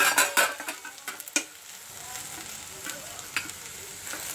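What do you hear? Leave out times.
Chopped okra and onions frying in hot oil in a frying pan, sizzling steadily while stirred with a spatula.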